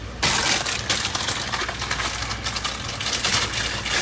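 Beef stew sizzling and crackling in a hot cast iron pot, the sizzle jumping up sharply about half a second in.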